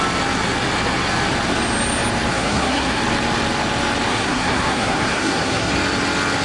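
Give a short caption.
Heavy lorry engines running steadily with street traffic noise, a continuous drone with a few steady engine tones.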